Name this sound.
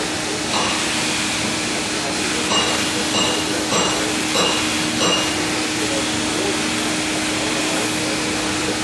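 workshop machinery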